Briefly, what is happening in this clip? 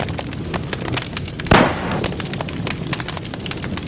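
Revolver shots fired with blanks from horseback in cowboy mounted shooting.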